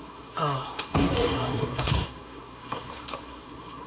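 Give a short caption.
Household handling noise.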